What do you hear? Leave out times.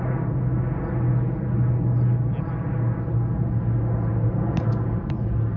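A steady low mechanical hum with a ladder of overtones, like a motor running, throughout.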